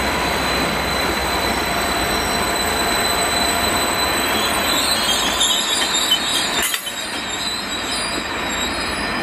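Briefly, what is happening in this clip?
Trains moving through a station.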